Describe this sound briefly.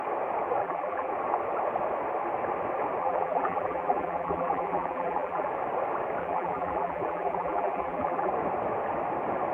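Shallow stream running over pebbles and stones, a faint, steady burbling wash of water.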